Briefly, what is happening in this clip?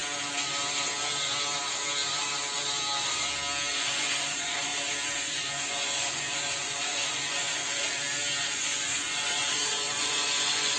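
Braun Series 3 ProSkin 3010s electric foil shaver running steadily, its motor buzzing as it is worked in small circles over two-day stubble, cutting the whiskers.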